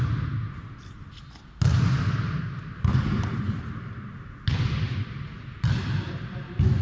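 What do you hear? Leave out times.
A football being kicked and bouncing on a sports hall floor during a futnet rally: about a dozen sharp thuds at uneven intervals, each trailing a long echo.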